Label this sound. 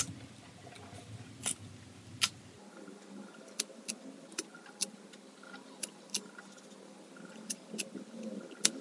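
pineapple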